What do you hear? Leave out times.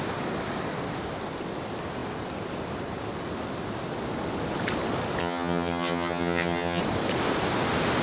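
Small ocean waves breaking and washing up a sandy beach.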